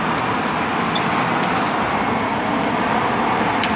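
Steady road traffic and vehicle engine noise, with a pickup truck pulling away.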